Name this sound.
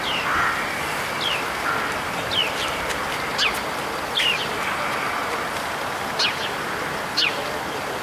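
bird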